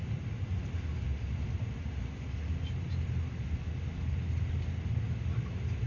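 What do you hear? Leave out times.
Yutong bus's engine and road noise heard inside the moving cabin.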